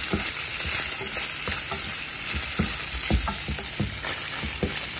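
Diced bacon sizzling as it fries in a nonstick frying pan, with a steady high hiss. A wooden spatula stirring it taps and scrapes against the pan several times a second, irregularly.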